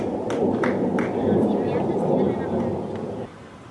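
Wind buffeting the camera's microphone: a loud low rumble that cuts off abruptly about three and a half seconds in. Several sharp clicks sound in the first two seconds.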